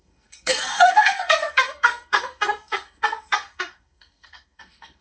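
A person laughing hard: a sudden burst about a second in, a quick even run of about a dozen 'ha' pulses that fades away into faint chuckles.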